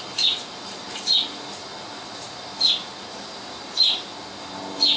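A small bird chirping: short, high, slightly falling single chirps about once a second at uneven intervals.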